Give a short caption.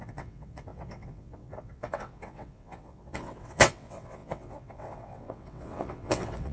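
Plastic parts of a Nerf Zombie Strike Doominator blaster clicking, tapping and rattling as it is handled and a dart drum is worked onto it.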